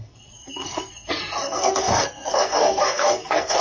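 A metal spoon stirring and scraping thick tomato chutney in a steel kadhai, with frequent small clinks and knocks of spoon on pan starting about a second in.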